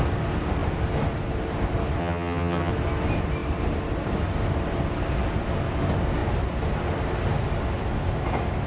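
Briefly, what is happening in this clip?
Interior running noise of a JR West 413 series electric train.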